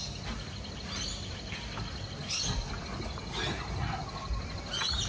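Birds chirping outdoors, several short high calls about a second apart, over a faint steady insect trill.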